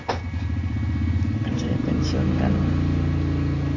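A low, steady engine hum that shifts slightly in pitch about two seconds in.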